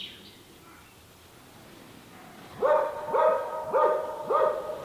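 A hunting hound barking at a wild boar, about two barks a second, starting about two and a half seconds in. The dog is giving tongue at the boar, holding it at bay.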